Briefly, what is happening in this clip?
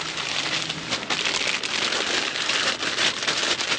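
Plastic trash bags rustling and crinkling steadily as gloved hands dig through them, a dense crackle with a faint low hum underneath.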